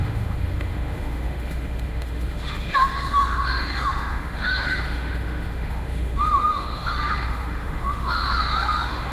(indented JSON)
{
  "title": "Xinyi Road - A noncommissioned officer's death",
  "date": "2013-08-03 20:32:00",
  "description": "Protest against the government, A noncommissioned officer's death, Turned out to be a very busy road traffic, Sony PCM D50 + Soundman OKM II",
  "latitude": "25.04",
  "longitude": "121.52",
  "altitude": "34",
  "timezone": "Asia/Taipei"
}